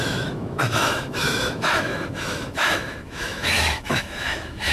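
A man panting hard, quick irregular gasping breaths roughly two a second, winded from a boxing sparring bout.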